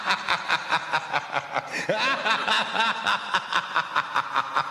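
A man's cackling laughter in quick, evenly repeated pulses: a Joker-style villain laugh.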